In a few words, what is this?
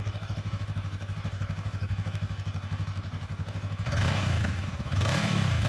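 motorcycle engine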